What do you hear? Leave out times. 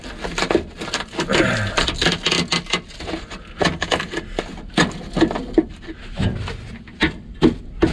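Screwdriver scraping and prying at a brittle old rubber intake hose stuck on a metal elbow, in irregular clicks, scrapes and crackles as the perished rubber breaks away.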